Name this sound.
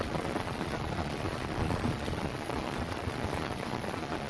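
rain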